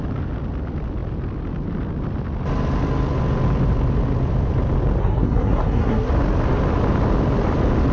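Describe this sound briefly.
Powered parachute's engine and pusher propeller running steadily in flight.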